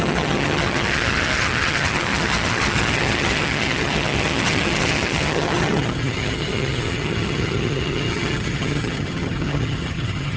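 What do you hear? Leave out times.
Wind rushing through the open door of a small propeller plane in flight, mixed with the drone of its engine.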